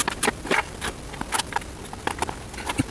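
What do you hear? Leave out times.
Clear plastic blister tray of an action-figure package being pulled out of its cardboard box and handled, with irregular crinkles and clicks of the plastic.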